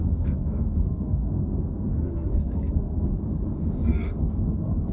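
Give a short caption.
Steady low road and engine rumble inside a moving car's cabin.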